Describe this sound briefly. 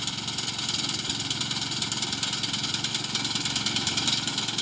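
Kamco KR 120 walk-behind power reaper's 5 hp engine running steadily as the machine cuts standing paddy rice.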